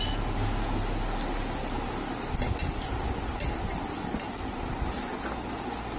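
Fingers mixing rice and dal on a steel thali plate, with several light clicks of fingers against the metal about two and a half to four and a half seconds in, over a steady low hum.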